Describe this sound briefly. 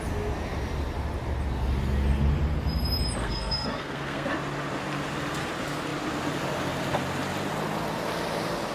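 Street traffic noise.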